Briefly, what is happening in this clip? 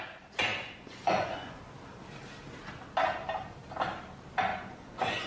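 A 28-inch aluminium wheel clanking against the turntable and clamps of a tyre-changing machine as it is set down and shifted, about eight sharp metallic knocks with a short ring.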